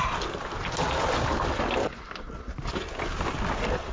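Scraping, rustling and small knocks of a person crawling and squeezing through a tight rocky passage. It quiets for about a second midway, then the rustling picks up again.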